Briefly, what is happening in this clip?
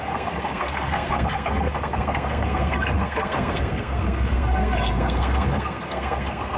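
Diesel engine of heavy earthmoving equipment running steadily, its level rising and falling a little.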